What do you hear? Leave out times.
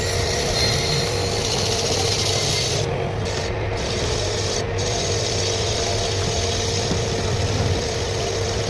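Metal-turning lathe running with a cutting tool turning a bearing bush: a steady hum from the motor and spindle under the rasping scrape of the tool on the spinning metal. The high hiss of the cut drops out for moments a few times.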